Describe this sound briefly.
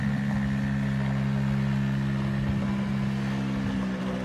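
Small four-wheeler (ATV) engine running steadily as the quad drives around.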